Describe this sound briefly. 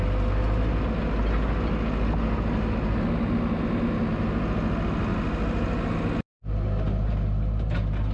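Cat E120B excavator's diesel engine running steadily while the machine moves and works.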